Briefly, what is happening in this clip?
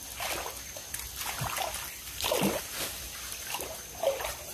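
Large freshwater eel thrashing on the line in shallow, muddy river water: a series of about six splashes and sloshes.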